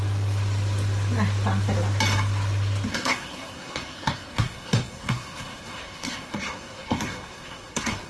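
A spatula stirring and scraping a minced-pork stir-fry in a frying pan, a run of short irregular scrapes and taps over the food's frying. A steady low hum cuts off about two and a half seconds in.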